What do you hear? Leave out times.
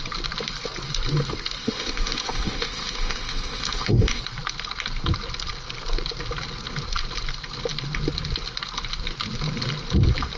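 Underwater sound on a coral reef: a steady hiss full of fine crackling clicks, broken by three short knocks.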